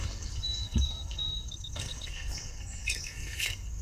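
A Colt LE6940 AR-15 upper receiver is being fitted onto a Colt 901 lower through a conversion block. There is a soft knock about a second in and a few light metal clicks near the end, over a faint high steady chirp in the background.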